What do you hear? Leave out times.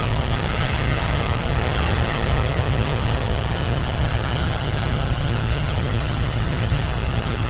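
Intermodal freight train of semi-trailers on pocket wagons rolling past at speed: a steady rumble with rapid clatter of wheels on the rails.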